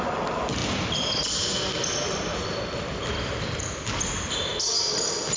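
Basketball game play: sneakers squeak sharply on the court floor several times over running footsteps, and a basketball bounces.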